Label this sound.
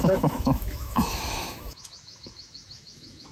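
dog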